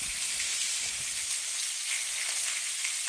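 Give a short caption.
Cubes of pork belly sizzling steadily in a hot wok as their fat renders out, with a few faint clicks.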